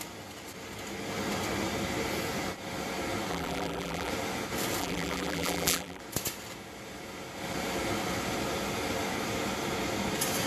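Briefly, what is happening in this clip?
Stick-welding arc powered by a homemade half-bridge resonant welding inverter: a steady crackling hiss with sharp pops, broken off and struck again several times, over a steady hum.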